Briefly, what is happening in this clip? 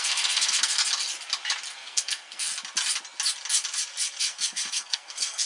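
Hands working a motorcycle's plastic side fairing loose.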